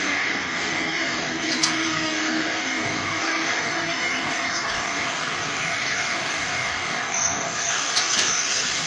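Frying machinery running with a steady mechanical hum, with a sharp click about one and a half seconds in and a few knocks near the end.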